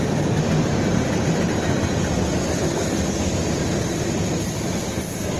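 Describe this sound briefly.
Norfolk Southern manifest freight train's hopper and tank cars rolling past: a steady rumble of steel wheels on the rails, with occasional faint clicks.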